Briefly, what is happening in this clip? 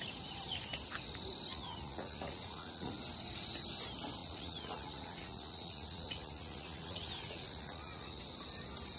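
A chorus of insects chirring: a steady, unbroken high-pitched drone that holds without pause.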